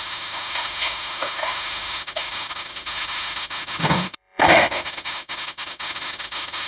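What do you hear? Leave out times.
Grated cauliflower and carrot sizzling steadily in hot oil in a frying pan, with onion, garlic and ginger.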